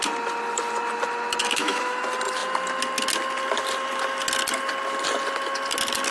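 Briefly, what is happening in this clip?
Clicks and knocks of a shirt clamped in a plastic embroidery hoop being handled and fitted onto a Tajima multi-head embroidery machine, at uneven intervals. Under them runs a steady hum whose pitch rises slightly.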